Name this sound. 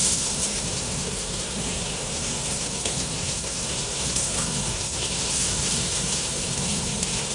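griddle sizzle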